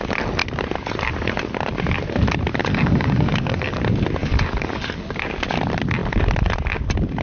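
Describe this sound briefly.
Speed skates scraping and clattering over rough natural river ice: a dense run of irregular clicks and crackles over a steady rush of noise.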